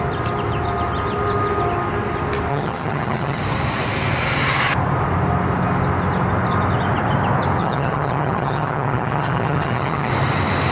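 Steady outdoor street ambience: a low, even rumble and hiss, with small birds chirping in short bursts in two spells. A short loud burst of noise near the end.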